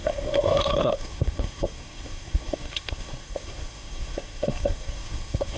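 Close handling noise of a small camera being moved about among roots and twigs: a louder burst of scraping and rustling about half a second in, then a string of single clicks and taps.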